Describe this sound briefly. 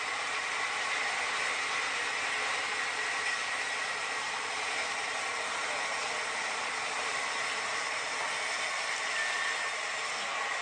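Log band saw mill running and sawing lengthwise through a log as it is fed past the blade: a loud, steady mechanical din with a high ringing tone.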